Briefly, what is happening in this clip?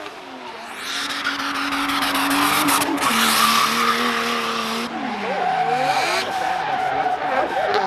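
Drift cars' engines revving hard, their pitch swinging up and down again and again, with tyres squealing and skidding.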